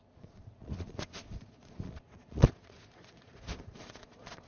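Hoodie fabric rustling and brushing while it is pulled on over the head, in a string of short, irregular scuffs, the loudest about two and a half seconds in.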